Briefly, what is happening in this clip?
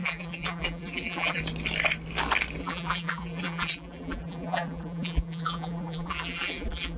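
Close-miked biting and chewing of a crumb-coated fried hotdog dipped in creamy sauce: a steady run of crunches, crackles and wet mouth sounds. A constant low hum runs underneath.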